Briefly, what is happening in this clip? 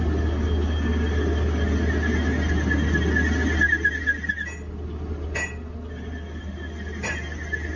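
Metal lathe running, its chuck spinning a heavy metal workpiece with a steady low hum and rumble. A high whine from the turning comes and goes, and there are several sharp metallic clicks.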